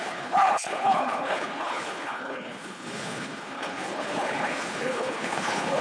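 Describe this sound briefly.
Ice hockey skates scraping and carving on rink ice, with sticks and pucks clacking, under indistinct voices in the rink.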